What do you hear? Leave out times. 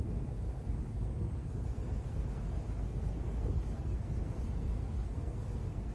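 Steady, low rushing of churned sea water along a moving boat, with wind buffeting the microphone.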